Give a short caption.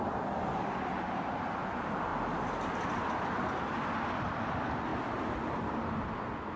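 Passenger train of coaches running past at a distance.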